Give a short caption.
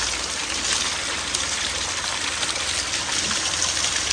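Running water, like a stream, flowing steadily.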